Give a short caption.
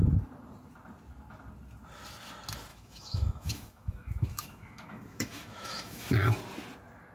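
A carving knife slicing and scraping shavings from a barked green-wood stick in short, faint cuts, with a few soft low thumps from the work in the hands.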